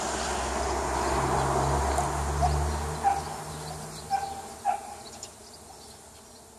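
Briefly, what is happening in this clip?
Bees buzzing around a fruit tree in full blossom.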